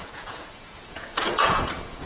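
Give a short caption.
Soft handling noises of coffee-soaked petit beurre biscuits being laid and pressed into a loaf tin.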